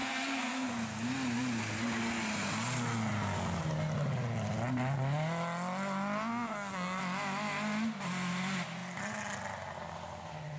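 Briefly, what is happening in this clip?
Rally-prepared Volkswagen Golf Mk1's engine revving hard, its pitch climbing and dropping again and again as the driver works through the gears.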